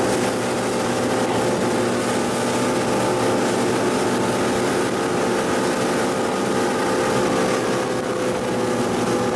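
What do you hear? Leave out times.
Fishing boat under way: its engine runs with a steady drone, and water rushes along the hull.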